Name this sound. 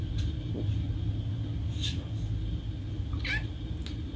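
kitten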